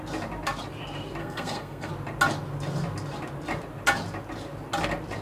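Dried maize kernels stirred through hot salt in an iron kadhai, a low rustle broken by a few scattered sharp pops and clicks, about four loud ones, as the first kernels start to burst.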